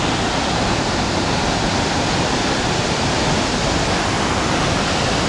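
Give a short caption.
Tall mountain waterfall.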